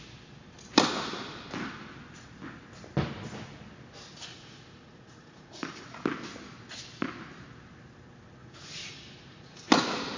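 Tennis serves struck with a racket: a sharp, echoing pock about half a second in and again near the end, with fainter ball bounces and taps between, ringing on in the large indoor hall.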